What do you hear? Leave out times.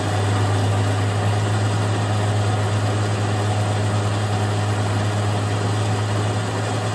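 Dodge M37 wrecker running steadily as its winch winds new steel cable onto the drum under tension.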